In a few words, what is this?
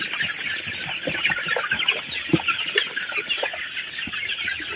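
chicken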